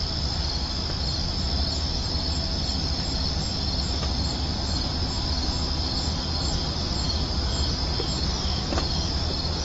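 Night insect chorus: a steady high-pitched trill, with a second insect call pulsing at a regular beat above it that stops near the end, over a low steady rumble.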